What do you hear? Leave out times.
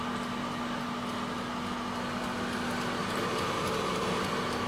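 Rapido air fryer running: its fan whirs with a steady, even hum.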